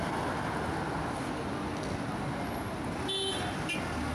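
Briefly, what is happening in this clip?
Steady road traffic from cars passing on a multi-lane road.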